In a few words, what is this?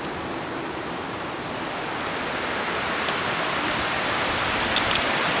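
stream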